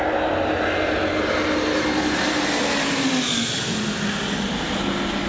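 Antonov An-124 Ruslan's four turbofan engines at takeoff thrust, a loud, steady jet roar as the freighter climbs past. A tone in the engine noise falls in pitch about three and a half seconds in as it goes by.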